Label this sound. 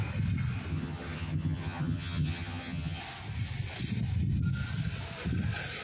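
thunderstorm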